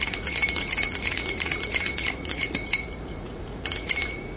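A thin metal rod stirring liquid in a small glass beaker, clinking quickly against the glass at about five or six taps a second, each tap ringing briefly. The stirring stops about three seconds in, and a few last clinks follow near the end.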